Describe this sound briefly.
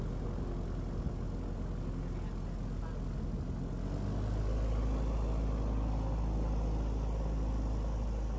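Tour boat's engine running steadily under way, with a low hum and rushing noise.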